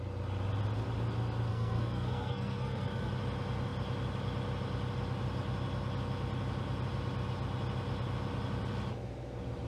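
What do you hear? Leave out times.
Fishing boat's engine running steadily with a low hum.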